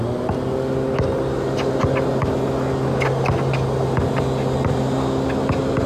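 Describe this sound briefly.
A basketball dribbled on an asphalt court.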